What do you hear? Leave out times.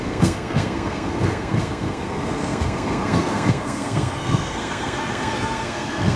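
Electric multiple-unit passenger train pulling out of the platform and gathering speed.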